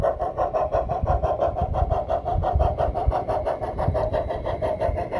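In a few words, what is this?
model locomotive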